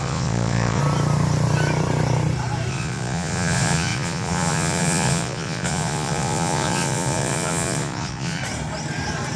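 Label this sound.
engine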